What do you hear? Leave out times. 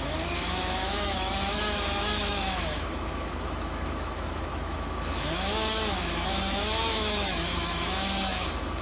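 Chainsaw cutting through a tree trunk, its pitch rising and falling again and again as the throttle opens and the chain bites into the wood.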